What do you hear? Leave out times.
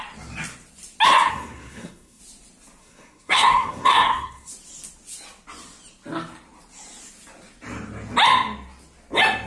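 A dog barking: about a dozen short, sharp barks spread across the stretch, several coming two close together.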